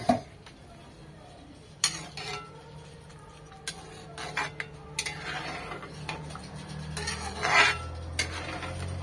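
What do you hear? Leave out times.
A metal ladle clinking and scraping against an iron wok while stirring simmering curry.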